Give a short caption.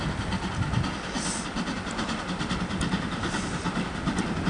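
Steam locomotive hauling a passenger train under steam, its chuffing exhaust and running gear growing steadily louder as it approaches and draws alongside.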